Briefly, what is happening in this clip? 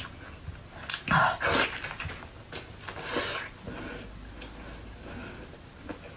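Close-up eating sounds of braised squid: wet chewing, lip smacks and sticky mouth clicks as the rubbery flesh is bitten and torn. Irregular small clicks throughout, with a few louder, wetter bursts.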